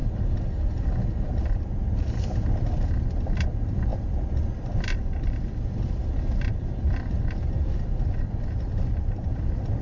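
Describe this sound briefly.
Inside a car while driving: a steady low rumble of road and engine noise, with occasional short, light clicks and rattles scattered through it.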